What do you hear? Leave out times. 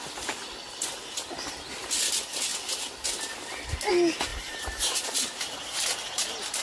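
Dry broom-grass stalks crackling and ticking irregularly as they are handled and bound with string into a hand broom.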